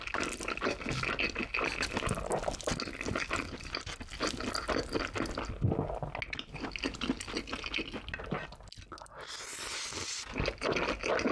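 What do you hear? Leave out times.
Close-miked eating of Chapagetti black bean instant noodles: a slurp as the noodles go in.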